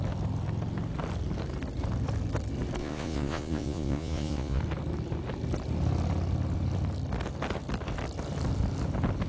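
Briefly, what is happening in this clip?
Motorcycle engines running steadily while riding in a group of cruiser motorcycles, heard from the rider's seat. Wind buffets the microphone throughout.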